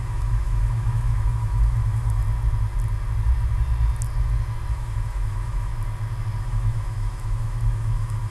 Vilnius, Lithuania, abandoned Rotonda caffee
there is an empty building of cult/ legendary caffee "Rotonda" in the centre of LIthuania capital. in soviet times it was place of meeting of artists, poets, etc...now it stands abandoned. contact microphones on metallic parts of the circullar building and electromagnetic antenna Priezor capturing electro atmosphere